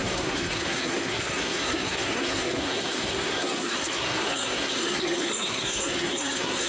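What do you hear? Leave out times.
Ride-on miniature railway train running along the track: a steady rumble and rattle of wheels on rails.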